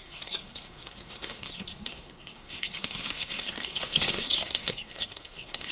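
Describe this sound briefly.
Four-day-old silkie chicks peeping, many short high chirps overlapping. A few times the chirping thickens with bursts of scratching and rustling on the newspaper bedding.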